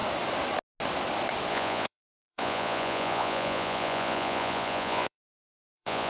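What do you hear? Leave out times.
Waterfall plunging down a rock face into a pool: a steady rushing of falling water.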